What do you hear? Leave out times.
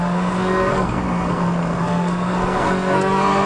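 Ford Fiesta R5 rally car's turbocharged 1.6-litre four-cylinder engine heard from inside the cabin, driven hard.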